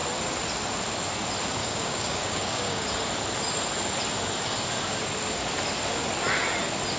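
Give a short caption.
Steady high-pitched insect drone over a low background hiss, with a couple of faint short chirps.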